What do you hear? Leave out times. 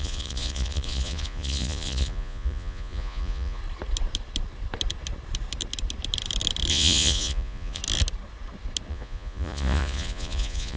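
Metal fishing pincers knocking against a GoPro's housing: irregular bursts of rapid sharp clicks, several times, over a low steady rumble.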